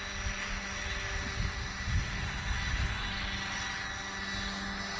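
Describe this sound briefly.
Large scale RC Hughes MD 500D model helicopter flying low passes.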